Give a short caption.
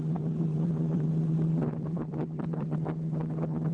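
Tow boat's engine running at a steady speed, its hum holding one pitch, with wind buffeting the microphone and the rushing splash of the boat's wake.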